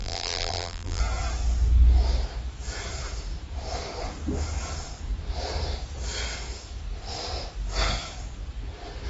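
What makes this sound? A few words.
breathing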